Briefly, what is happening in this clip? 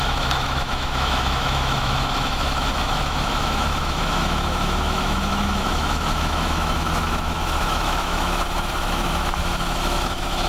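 Bucket truck's engine running steadily at idle.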